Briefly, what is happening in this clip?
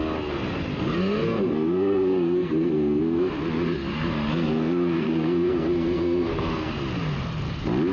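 Motocross bike engines racing: the pitch repeatedly rises and falls as the riders open and close the throttle and shift, with more than one bike heard at once.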